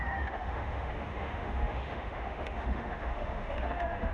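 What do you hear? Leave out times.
Airflow buffeting the microphone of a camera mounted on a hang glider's wing in flight: a loud, steady rushing rumble.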